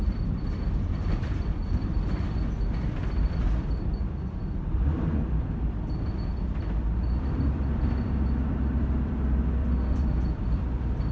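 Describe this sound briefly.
Dennis Dart SLF single-decker bus with an Allison AT545 automatic gearbox, heard from inside the saloon while being driven hard. The engine runs steadily under load.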